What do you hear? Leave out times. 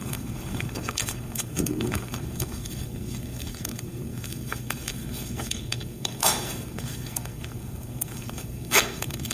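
Loose coins clinking as they are put into a small wallet's zippered coin pocket.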